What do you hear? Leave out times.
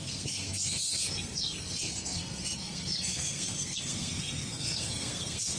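Many caged songbirds chirping at once: short, high, quick notes, many sliding downward, overlapping irregularly over a steady low hum.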